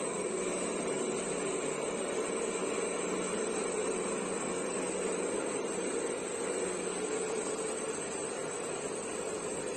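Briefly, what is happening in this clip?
Mini stone grinder flour mill running, its 2.2 kW single-phase electric motor turning the grinding stone as wheat is milled into flour: a steady hum and whir.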